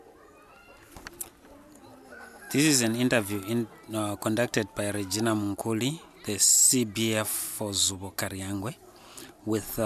Mr Mwinde himself provides an English summary of the interview.
recordings from the radio project "Women documenting women stories" with Zubo Trust.
Zubo Trust is a women’s organization in Binga Zimbabwe bringing women together for self-empowerment.